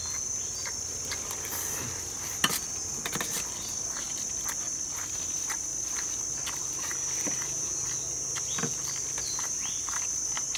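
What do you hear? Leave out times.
Insects droning outdoors with a steady high-pitched buzz, over scattered sharp clicks and clinks of spoons and forks on plates.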